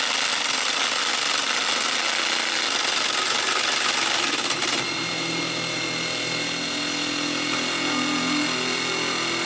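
Cordless impact driver spinning a car water pump converted into a drill-driven sump pump, with water gushing from its outlet pipe. It runs for about eleven seconds, settles into a steady whine about halfway through, and stops suddenly near the end.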